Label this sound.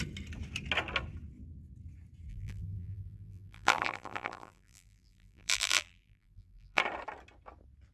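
wooden boards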